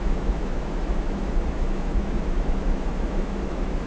room tone quiet cellar with distant noises
recorded with Sony PCM-D50, Tascam DAP1 DAT with AT835 stereo mic, or Zoom H2